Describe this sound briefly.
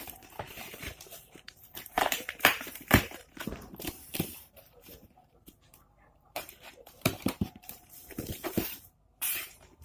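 Packing tape being peeled and torn off a cardboard shipping box as it is opened: irregular ripping, crinkling and scraping with short pauses.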